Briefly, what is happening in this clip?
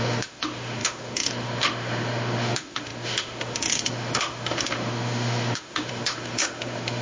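Torque wrench tightening the bolts of a solid flywheel: scattered sharp metallic clicks from the wrench, over a steady low hum.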